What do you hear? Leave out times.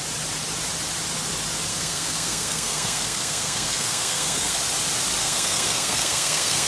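Steady rushing hiss of storm runoff pouring down a roadside retaining wall like a small waterfall, growing slowly louder.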